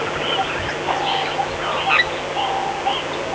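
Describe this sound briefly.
Chorus of wild birds calling.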